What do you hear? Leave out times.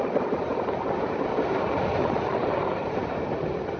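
Freight train cars rolling directly overhead: a loud rumble of steel wheels on rail with sharp clacks over the joints.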